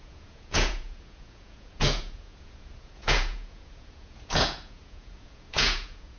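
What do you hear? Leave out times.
Palms slapping the bare skin of the shoulder blades as the arms swing crosswise around the body.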